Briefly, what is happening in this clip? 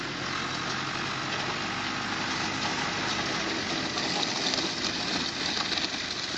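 Diesel farm engines running steadily: a front-loader tractor carrying a round hay bale and a truck hauling a load of round bales.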